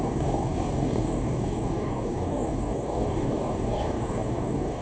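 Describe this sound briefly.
Eurocopter EC225 Super Puma twin-turbine helicopter taxiing with its rotor turning: a steady, even rumble of engines and rotor.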